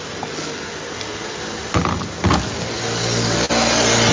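Motor vehicle engine running with a steady low hum that grows louder through the second half, after two short knocks about two seconds in.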